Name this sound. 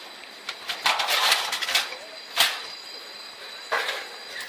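metal clanking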